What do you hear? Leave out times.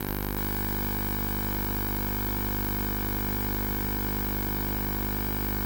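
Steady electrical hum with an even background hiss and no other sound, the kind of noise laid under a silent archival film transfer.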